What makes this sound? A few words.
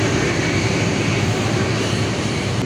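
traffic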